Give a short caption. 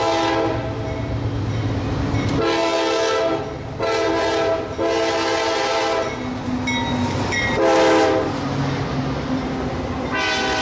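A CSX freight locomotive's air horn sounds a long series of blasts, some long and some short, for the grade crossing, over the low rumble of its diesel engines.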